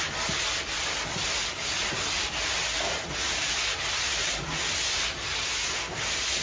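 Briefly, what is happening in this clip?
Foam glass sanding block ("fart rock") scraping back and forth over body filler in steady, rhythmic strokes, a loud scratchy rasp.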